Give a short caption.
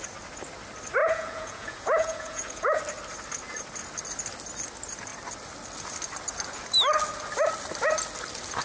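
Hunting dog barking in short, high yelps.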